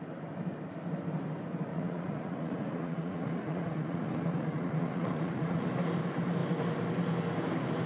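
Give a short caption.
JR Central 211-series electric train running across a steel girder railway bridge, with a low steady drone and wheels clacking over the rails.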